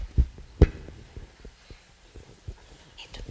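Microphone handling noise: a string of dull low thumps, with one sharper knock a little over half a second in, as a microphone is picked up and moved.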